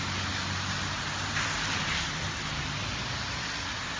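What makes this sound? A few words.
traffic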